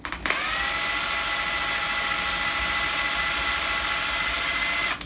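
Cordless drill with a hook in its chuck, pulling on a wire strand clamped in a bench vise: the motor comes up to speed in a moment, runs at a steady whine for about four and a half seconds, then stops abruptly. A few faint clicks follow near the end.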